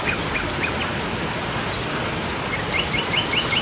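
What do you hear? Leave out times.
A small bird calling with short, high chirps.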